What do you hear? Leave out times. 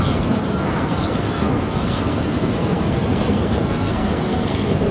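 Small birds chirping in short, scattered calls over a steady low background rumble.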